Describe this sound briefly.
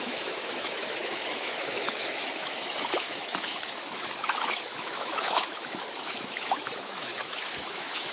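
Shallow stream running over rocks, a steady rushing babble.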